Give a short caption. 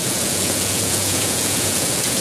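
Heavy rain mixed with hail pouring down in a steady hiss.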